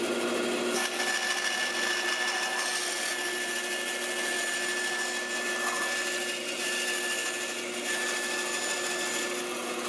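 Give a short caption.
Bandsaw running with a steady hum while its blade rips thin strips off a board of wood.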